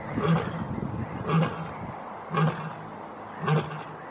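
Lioness roaring in a series of short, evenly spaced calls, about one a second, four in all.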